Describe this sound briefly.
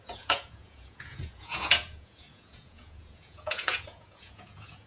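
Metal spoon clinking and scraping against thin aluminium llanera flan molds as caramel is spread over their sides, in irregular sharp taps.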